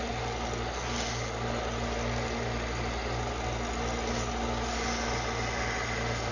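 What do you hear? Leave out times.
Small benchtop belt sander running steadily with a motor hum, with a 3D-printed TPU plastic part pressed against the moving belt for sanding. Short, sharper rasps come now and then as the plastic bites into the belt.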